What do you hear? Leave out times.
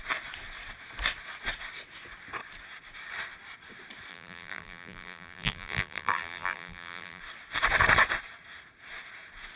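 Handling noise from a camera worn on a German shepherd's collar: rustling, scraping and scattered clicks as the dog moves.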